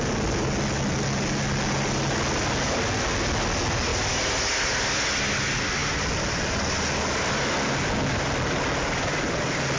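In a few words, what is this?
helicopter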